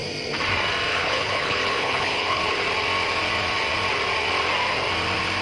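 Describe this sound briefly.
Bench polishing motor running with its buffing wheel pressed against a steel shotgun barrel.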